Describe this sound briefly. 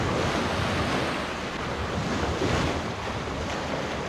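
Waves washing onto a shore.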